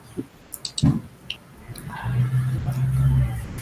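A few faint small clicks and a soft knock, then a low steady hum lasting about a second and a half, heard over a video-call connection.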